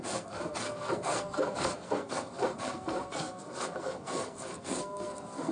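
Metal scrub plane shaving wood in quick repeated strokes, each stroke a short rasping scrape, as it knocks down the thick side of a slightly tapered board to flatten it.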